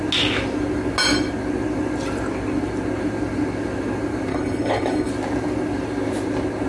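A few scattered light clinks and knocks of kitchenware on a glass tabletop, the loudest about a second in, as milk is measured from a carton into a small cup. A steady low hum runs under them.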